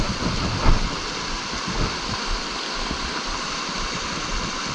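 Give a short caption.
A small stream running over rocks: a steady rush of water. Wind rumbles on the microphone, with a few knocks.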